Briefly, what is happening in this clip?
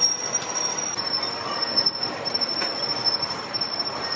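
Machine tool cutting metal while a large gear is being machined: a steady, high-pitched squeal over a rough cutting noise.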